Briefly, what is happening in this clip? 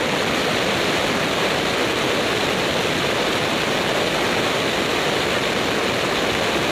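Steady rush of wind and engine noise from a light propeller airplane in flight, an even hiss-like din with no distinct engine tone and no change in level.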